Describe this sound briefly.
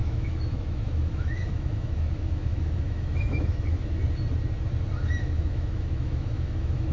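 Steady low rumble of a vehicle running.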